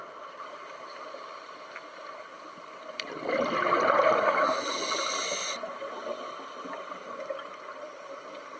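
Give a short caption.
Scuba diver exhaling through a regulator underwater.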